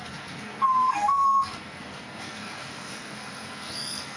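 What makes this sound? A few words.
whistled call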